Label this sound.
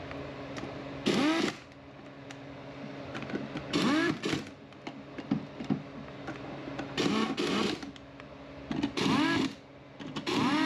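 air ratchet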